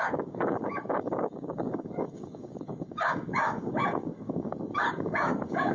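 Giant Schnauzer barking in short, sharp barks that come in quick runs of two to four, with pauses of a second or two between runs.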